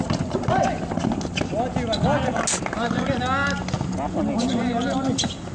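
A basketball bouncing and players' sneakers running on an outdoor concrete court, irregular hard knocks with one sharp smack near the middle, while players shout.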